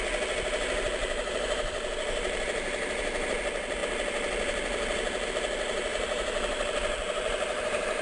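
Homemade scroll saw driven by an electric jigsaw running steadily, its blade reciprocating with a continuous mechanical buzz, with a short dip near the end.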